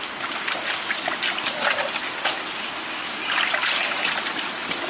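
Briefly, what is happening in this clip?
Water splashing and sloshing irregularly as a person wades through river water and reaches into it.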